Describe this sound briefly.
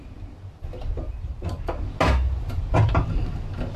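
Handling noise from fitting a gas hose and clamp to a stainless-steel tabletop gas stove: irregular clicks and sharp knocks as the stove body is tipped and moved on the counter.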